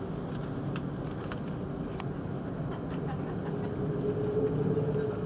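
Steady cabin rumble inside an Airbus A330-300 taxiing at idle power, with a few light clicks and rattles. About two-thirds of the way through, a faint steady hum swells for a couple of seconds.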